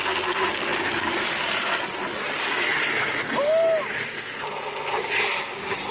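Drift trikes' hard plastic rear wheels sliding and scraping over asphalt, a steady rough hiss, with a short rising-and-falling tone about three and a half seconds in.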